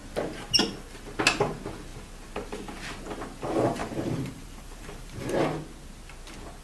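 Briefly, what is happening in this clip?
A handheld PEX tubing cutter working through blue corrugated plastic electrical conduit: scattered crunches and rubs as the blade bites and the tubing is handled.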